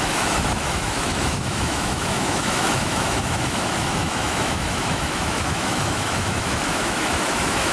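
Ocean surf breaking and washing up the shore, with steady wind rumbling on the microphone.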